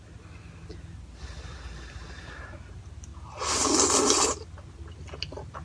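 One loud slurp of spicy ramen noodles, lasting about a second a little past the middle, after some faint breathing.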